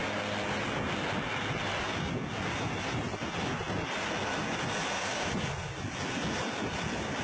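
Single-engine propeller plane's engine running at takeoff power as the plane rolls away down the runway, with wind rumbling on the microphone.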